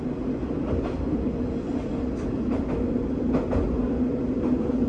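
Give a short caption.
Diesel railcar running along single track, heard from the cab: a steady engine and drivetrain drone with the wheels clicking over rail joints now and then.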